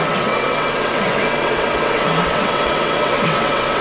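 Tronxy 500 large-format 3D printer running a print: its stepper motors sing in short steady low notes that jump to a new pitch every half second or so as the print head moves, over the steady whir of the hotend's cooling fan.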